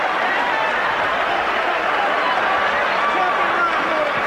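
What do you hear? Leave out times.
Boxing arena crowd: a steady din of many voices talking and shouting at once.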